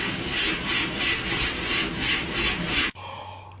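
Stuffing machine blowing fibre filling through its metal tube into a plush toy cat: a steady rush of air with a flutter about four times a second, cutting off suddenly about three seconds in.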